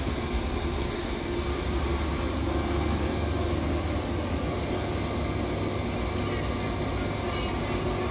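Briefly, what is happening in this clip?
Steady hum and low rumble of supermarket background noise.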